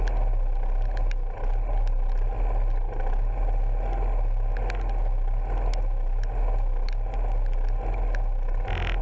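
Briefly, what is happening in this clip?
Yamaha SR400's air-cooled single-cylinder four-stroke engine idling steadily while the bike stands still, heard through a bike-mounted action camera's housing, with scattered sharp ticks.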